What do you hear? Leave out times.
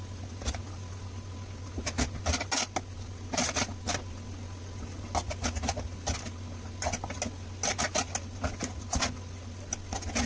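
Scattered light knocks and clicks from ingredients being handled into a plastic food processor bowl.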